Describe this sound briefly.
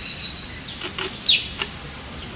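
A steady, high-pitched insect drone throughout.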